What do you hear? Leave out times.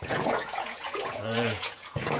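Bathwater sloshing and splashing as a Great Dane puppy standing in the tub is washed by hand, in uneven bursts.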